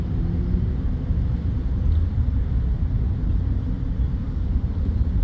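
Street traffic noise: a steady low rumble with no distinct events.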